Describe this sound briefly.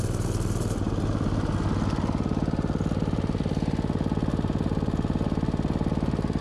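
Small single-cylinder gas engine of a mini bike running steadily while it is ridden.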